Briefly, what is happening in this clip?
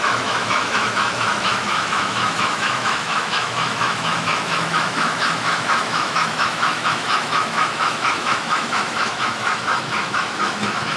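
Model railway trains running on the layout.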